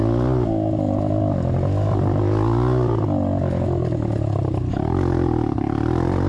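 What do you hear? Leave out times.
Honda CRF150F's single-cylinder four-stroke engine.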